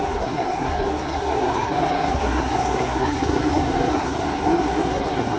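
A steady mechanical hum with hiss, even throughout.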